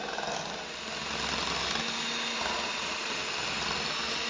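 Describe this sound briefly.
Katomo electric hand mixer running steadily with a motor hum, its beaters whisking mayonnaise and clattering against the glass bowl.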